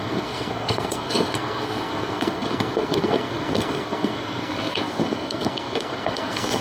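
Irregular light clicks, knocks and rustles of handling and movement, over a steady background hiss.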